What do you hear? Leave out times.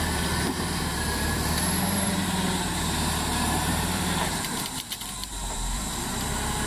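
Caterpillar D7R crawler dozer's diesel engine working under load while the machine tracks and pushes through mud and brush. The engine note swells and eases several times.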